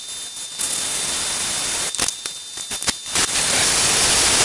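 Cordless drill spinning a valve of a VW 1.8T 20-valve head against its seat through a silicone hose on the stem, lapping it in with 220-grit compound. The result is two stretches of steady gritty noise, the second starting about halfway through, with a few clicks between them.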